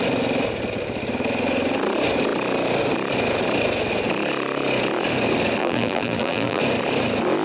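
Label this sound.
dirt bike engine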